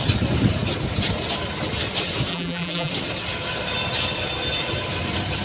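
A motor vehicle's engine running at low speed, heard from inside the cabin as a steady low sound.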